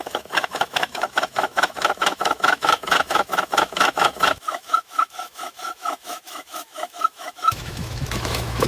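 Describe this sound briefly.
Wooden friction fire drill.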